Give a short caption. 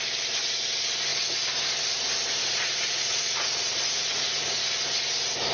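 Compressed air hissing from an air blow gun as sanding dust is blown off a truck tailgate.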